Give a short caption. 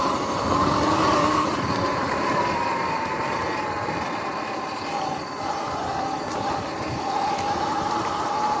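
Sur-Ron X electric dirt bike being ridden: its motor whines, the pitch rising and falling as the speed changes, over a steady rushing noise.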